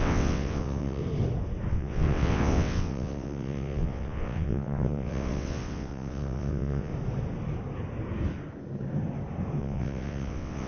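Hands rubbing the ears of a binaural dummy-head microphone through ear muffs: close, muffled rustling and rumbling on the microphone, with a hissy swish that swells every few seconds.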